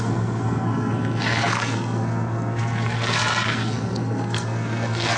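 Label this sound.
waves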